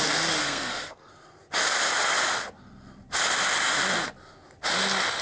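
A man blowing hard from his mouth over the top of a paper strip held at his lips: four puffs of rushing breath, each about a second long, with short pauses between them.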